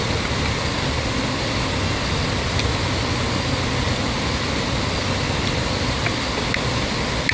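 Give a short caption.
Steady low outdoor background rumble and hiss, broken by three sharp clicks.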